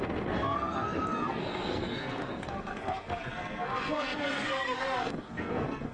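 Football crowd shouting and cheering: many overlapping voices, one long held shout about half a second in, and a burst of excited yelling late on that cuts off abruptly.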